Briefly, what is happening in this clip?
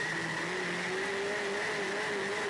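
Dirt modified race car's V8 engine heard from inside the cockpit at racing speed. It revs up and holds on the straights.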